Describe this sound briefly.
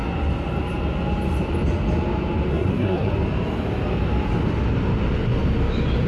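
Korail Bundang Line EMU pulling away, its Toshiba IGBT VVVF inverter traction motors whining in several tones that glide upward in pitch as the train accelerates, over a rumble of wheels and running gear that grows steadily louder.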